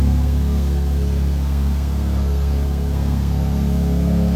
Sound effects > Vehicles
Distant Helicopter Passes By
Sound of distant helicopter passing by. Low drone with slight doppler effect.
ambulance, copter, flight, doppler, rotor, police, heli, flying, helicopter, chopper